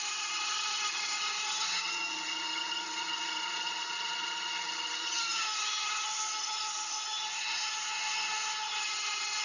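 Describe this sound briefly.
Benchtop thickness planer running, planing 2x3 pine boards: a loud, steady high whine that drops in pitch each time the cutterhead takes the load of a board, and rises back when the board clears.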